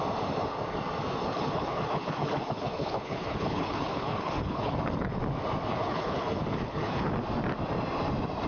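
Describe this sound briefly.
Indian Railways express train of ICF passenger coaches passing close by at speed.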